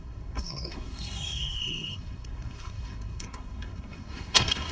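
A car being let down off a hydraulic floor jack. A click is followed by a high squeal that falls in pitch for about a second and a half, and a sharp metallic clank comes near the end.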